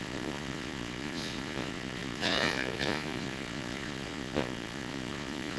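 Steady machine hum, with a short burst of hissing about two and a half seconds in and two brief knocks near the end.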